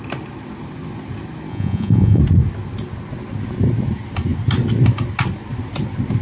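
Scattered light clicks and taps of a small screwdriver and hand tools working the hard-drive caddy screws on a laptop's plastic underside, with dull handling bumps about one and a half to two and a half seconds in.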